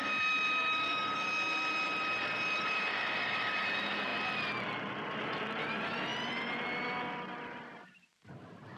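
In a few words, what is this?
siren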